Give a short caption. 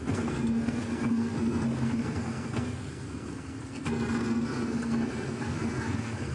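Komatsu PC130 hydraulic excavator's diesel engine running, swelling louder several times as it takes load working the boom and bucket in a gravel pile, with a few sharp knocks.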